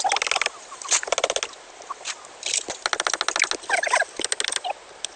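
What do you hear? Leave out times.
Hand saw cutting through a tree branch: faint, rasping strokes, each a quick run of the teeth catching the wood, coming in short irregular bursts.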